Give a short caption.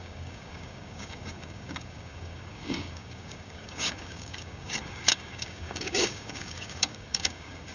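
A few sharp metal clicks and clinks from a 330 body-grip beaver trap being set by hand.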